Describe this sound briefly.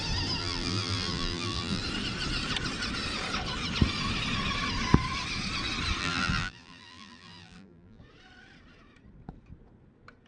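Toy RC monster truck's small electric motor and plastic gearbox whining and squealing as it drives over rough, stony grass, the pitch wavering with the load.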